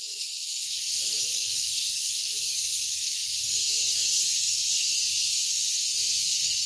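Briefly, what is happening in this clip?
Garengpung cicadas buzzing in a steady, high-pitched drone, the insect call taken locally as a sign of the dry season.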